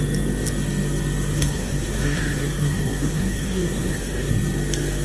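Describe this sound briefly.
Steady low electrical hum.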